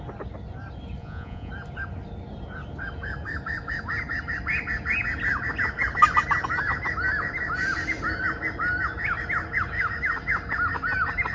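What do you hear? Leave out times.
Birds calling.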